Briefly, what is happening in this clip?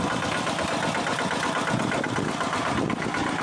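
Two-wheel walking tractor's single-cylinder engine running steadily with a rapid, even beat.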